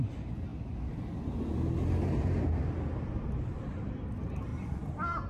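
A vehicle going past: a low rumble that swells through the middle and fades again. Near the end comes a short animal call.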